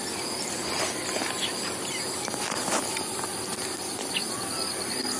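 Steady high insect chirring, crickets or similar, with a few faint splashes and knocks from someone wading through waist-deep water.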